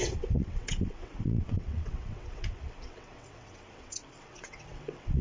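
Close-miked eating of chicken and cabbage soup: a quick slurp from a metal spoon, then about two seconds of chewing and wet mouth sounds. A few light clicks of the spoon in the bowl follow, and one more mouthful near the end.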